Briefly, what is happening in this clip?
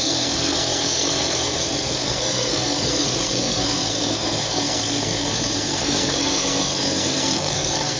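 Bench grinder running with rusty iron held against its spinning wheel, scouring off the rust with a steady, high scratchy hiss.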